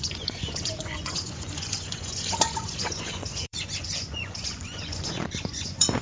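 Small birds chirping repeatedly, over wet dripping sounds from a water buffalo feeding at a trough and then being hand-milked into a metal pail.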